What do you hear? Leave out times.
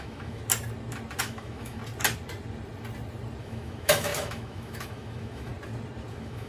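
Plastic parts of a Daikin wall-mounted air conditioner's indoor unit being handled during disassembly: a handful of sharp clicks and knocks at irregular intervals.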